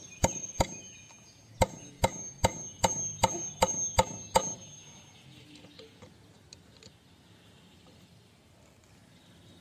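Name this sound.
hatchet and hammer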